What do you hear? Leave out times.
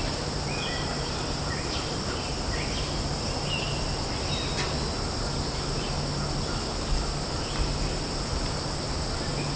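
Outdoor ambience of insects trilling steadily at a high pitch, with scattered short bird chirps and a low steady hum underneath.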